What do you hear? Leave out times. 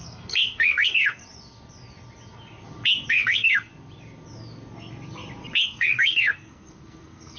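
Red-whiskered bulbul singing.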